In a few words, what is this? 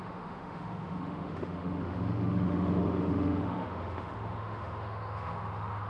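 vehicle engine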